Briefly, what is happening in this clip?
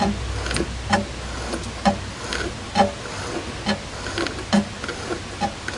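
Sieg C6 metal lathe turning its chuck slowly during a runout check.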